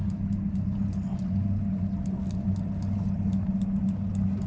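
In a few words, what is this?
engine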